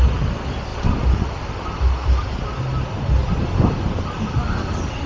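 Wind buffeting the microphone: an uneven low rumble that rises and falls in gusts.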